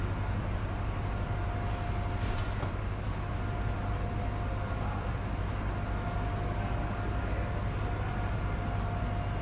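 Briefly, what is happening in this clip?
Steady machinery noise inside a ship's machinery space: a loud, deep hum with a thin steady whine above it that fades in and out, and a few faint ticks.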